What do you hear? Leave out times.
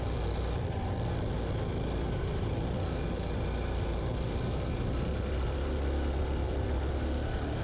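Honda CT125's 125 cc air-cooled single-cylinder four-stroke engine running steadily as the bike rides over a sandy dirt trail, with dense noise throughout.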